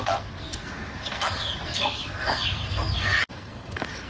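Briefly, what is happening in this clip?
Chickens clucking, a run of short high calls repeated throughout.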